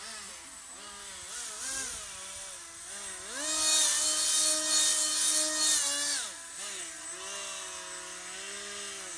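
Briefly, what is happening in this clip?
Radio-controlled cars and an RC hovercraft driving on ice, several motors whining at once, their pitch rising and falling with the throttle.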